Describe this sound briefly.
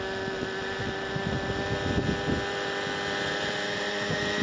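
Radio-controlled scale Airwolf model helicopter running.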